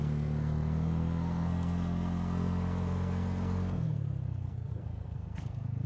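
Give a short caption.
Engine of a Predator 400cc four-seat UTV driving.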